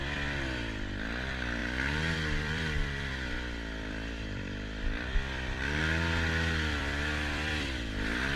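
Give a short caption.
Enduro motorcycle engine heard from the rider's helmet, revving up and down over and over as the throttle is worked on a climb.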